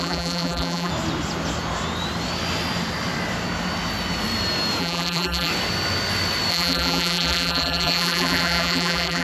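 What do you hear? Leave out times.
Eachine E129 micro RC helicopter's rotor motors whining in flight, a thin high whine whose pitch dips and comes back up several times as the rotor speed changes. Wind rushes on the microphone underneath.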